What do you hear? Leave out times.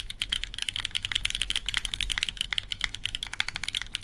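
Fast, continuous typing on a Thebloodyez 70o mechanical keyboard: Cherry MX Black linear switches, lightly lubed, in a full aluminium plate, under GMK Hydro keycaps. It is a steady, unbroken stream of keystrokes.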